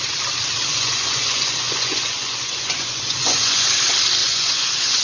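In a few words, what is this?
frying food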